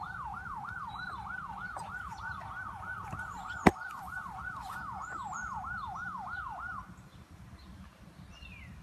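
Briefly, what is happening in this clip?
Siren warbling fast.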